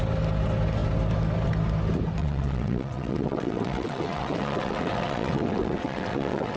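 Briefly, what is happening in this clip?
Four-wheel-drive vehicle's engine pulling hard up a steep road.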